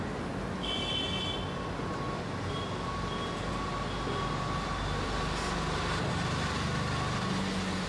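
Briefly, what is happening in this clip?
Hot air rework station blowing steadily, heating a RAM chip stacked on a phone CPU so that its solder balls reflow and it settles into place.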